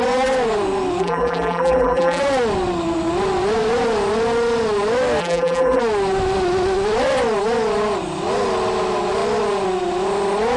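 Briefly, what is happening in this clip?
FPV racing quadcopter's four T-motor 1806 2300KV brushless motors and propellers whining, heard on board.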